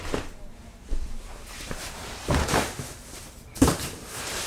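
Handling noise from a cardboard shipping box: about four short rustles and knocks as it is picked up and moved about.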